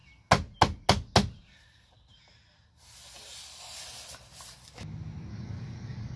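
Four quick knocks on the black plastic floor-edge trim as it is seated into its hooks along the vinyl flooring, followed by a soft rubbing hiss as gloved hands press it down. About four and a half seconds in, a low steady rumble takes over.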